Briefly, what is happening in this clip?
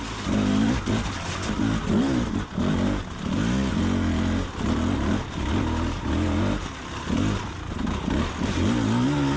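Beta RR enduro motorcycle engine revving up and down with constant throttle changes as it is ridden hard through mud.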